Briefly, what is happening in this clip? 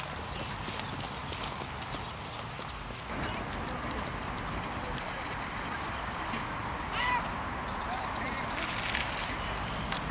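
Indistinct background voices over steady outdoor noise, with many irregular short clicks and knocks throughout.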